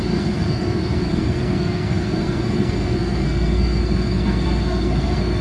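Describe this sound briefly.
Cabin noise inside a Toyama Chitetsu city tram.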